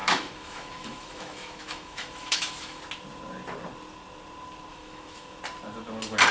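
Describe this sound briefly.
Light knocks and handling noises of papers and objects on a meeting table.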